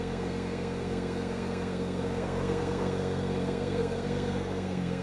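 KTM motorcycle's engine running steadily as the bike is ridden at a constant speed, its note rising slightly near the end.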